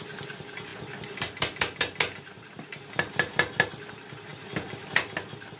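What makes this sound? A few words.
power hammer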